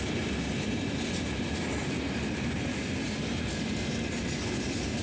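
Freight train of open gondola wagons rolling over a rail bridge: a steady rumble and hiss of wheels on the rails, with faint ticks.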